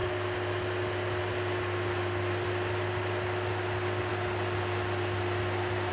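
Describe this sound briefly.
Avant compact loader's Kubota diesel engine running steadily under load while its hydraulic snowblower attachment spins and throws snow, a constant drone with a steady whine and a rushing hiss.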